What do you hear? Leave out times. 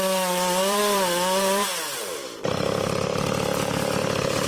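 Two-stroke gas chainsaw revving and cutting through the woody stems of a large shrub. The engine pitch rises and falls in repeated runs under the throttle, with several abrupt breaks between them.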